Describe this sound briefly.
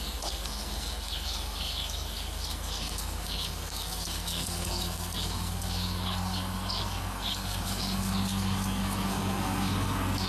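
Small garden birds chirping and singing in the background.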